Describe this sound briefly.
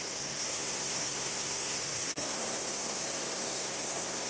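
Waterfall cascading over boulders into a pool: a steady rush of falling water.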